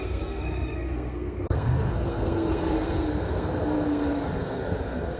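Train running: a steady whine of several high tones over a low rumble, then, after a sudden cut about one and a half seconds in, a steady rushing noise with a high hum and a low tone that sinks slightly.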